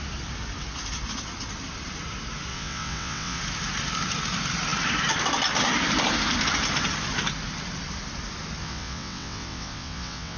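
Miniature live-steam GWR Small Prairie tank locomotive hauling a passenger-carrying riding car past at close range. Its steam and running noise build up and peak with a quick run of sharp clicks about five seconds in, then fade as it moves away.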